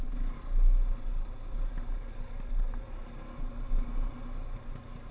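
Off-road motorcycle engine running at a fairly steady pitch while the bike rides a dirt trail, over a deep, uneven rumble of wind and bumps.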